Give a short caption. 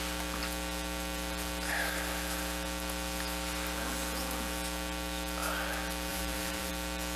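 Steady electrical mains hum in the recording.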